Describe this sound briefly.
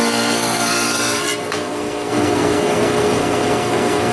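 A series of sharp knocks and taps.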